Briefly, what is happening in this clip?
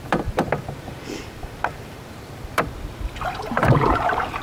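Canoe paddling: three strokes, each a swish and gurgle of water around the paddle blade, with sharp knocks and taps against the canoe's hull scattered between them. The loudest is a knock together with the first stroke.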